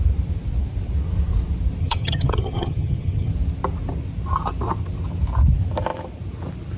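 Small glass jar's metal screw lid being twisted and handled, giving scattered clicks and short scrapes, then the jar set down on a wooden bench.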